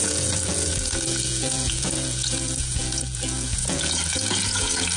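Ginger and garlic slices dropped into hot cooking oil in a stainless steel saucepan, sizzling at once as they hit and then frying steadily as a metal ladle stirs them.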